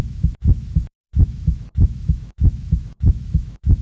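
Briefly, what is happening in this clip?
Human heartbeat sounds.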